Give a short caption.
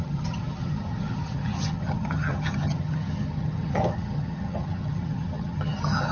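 Steady low hum in a small enclosed pod, with a few light taps and clicks as a finger presses the touch buttons of the reading-light panel.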